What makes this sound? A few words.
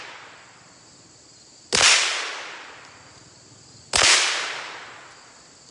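pistol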